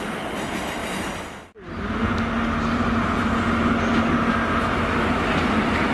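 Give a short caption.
A Northern diesel multiple unit rumbling along the rails with some high wheel squeal.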